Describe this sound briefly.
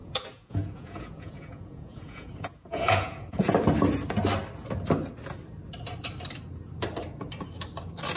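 Kitchen chores: dishes and utensils knocking and clinking now and then, with a few short stretches of splashing or rushing noise.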